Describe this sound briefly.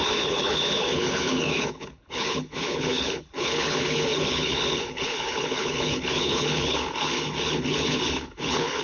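Milwaukee M18 Fuel cordless electric chainsaw cutting through an ash log.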